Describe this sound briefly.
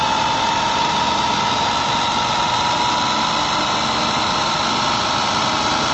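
Clausing-Colchester 15x50 lathe headstock.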